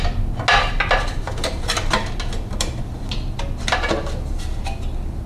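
Sheet-metal cooling shroud being fitted by hand over a Kohler engine's cylinder head: a string of light metal knocks, clanks and short scrapes, the sharpest knock just under a second in.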